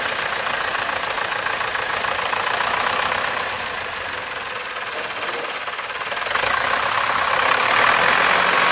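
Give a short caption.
Tractor diesel engines running steadily while a trailer is hydraulically tipped to dump chopped corn silage.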